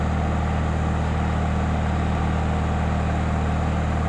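John Deere lawn tractor engine running steadily with the throttle lever set to fast, an even low drone with no change in speed.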